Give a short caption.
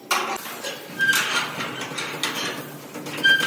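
Metalworking sounds: repeated hammer knocks on steel, irregular and dense through most of the stretch. A steady machine hum starts and stops several times.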